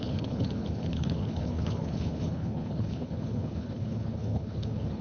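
Steady engine and road noise inside the cabin of a 1994 Hino U-RU2FTAB high-decker coach under way, with a scatter of light clicks in the first couple of seconds.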